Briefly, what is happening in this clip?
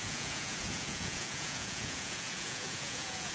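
Glen Ellis Falls, a waterfall pouring down a rock cleft into a plunge pool: a steady, unbroken rush of falling water.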